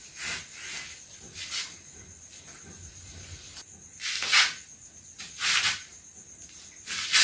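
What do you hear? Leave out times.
Crickets chirping steadily, a continuous high trill, with several short breathy puffs and hisses over it as people eat.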